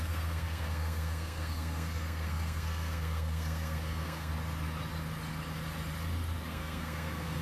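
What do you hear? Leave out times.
Diesel engine of heavy earthmoving machinery running steadily, a deep drone that swells and eases slightly.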